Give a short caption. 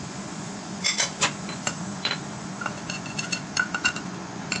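Kitchenware clinking.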